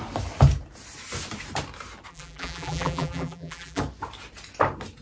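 Pages of a knitting stitch dictionary being turned and handled: irregular paper rustling with a few soft thumps and flicks.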